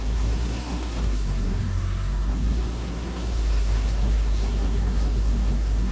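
ATV engine running steadily as the quad is driven slowly through dense dry reeds, with the stalks swishing against the machine; the engine gets louder about three and a half seconds in.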